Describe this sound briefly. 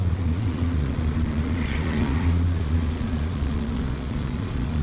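Waratah electric train standing at the platform with its doors open, humming steadily with a constant low tone.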